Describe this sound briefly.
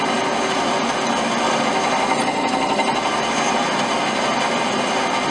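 Drill press running steadily, a number 6 twist drill boring into a hardened steel bolt lubricated with a little oil: a constant motor hum with the grind of the bit cutting the steel.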